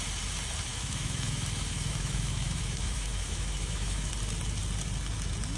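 Paste frying in a pan on a portable gas stove while a metal spatula stirs it, over a steady low rumble like a running motor and an even hiss. A short clack near the end as sliced beef goes into the pan.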